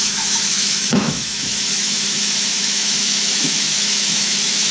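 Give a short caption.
Raw shrimp, peppers, shallots and tasso sizzling steadily in a hot skillet.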